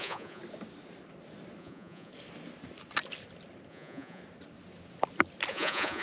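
A hooked rainbow trout splashing at the water's surface, then a loud burst of splashing and sloshing near the end as the landing net scoops up the thrashing fish. A few sharp knocks come before the netting.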